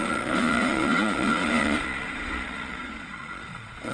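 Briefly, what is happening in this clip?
Dirt bike engine heard from on board, revving up and falling back again and again as it is ridden.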